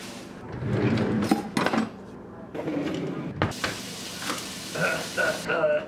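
Kitchen cooking sounds: clatter of dishes and utensils and knocks of a chef's knife chopping on a plastic cutting board, then a hiss like food sizzling for about two seconds. Near the end a man's voice makes short repeated sounds.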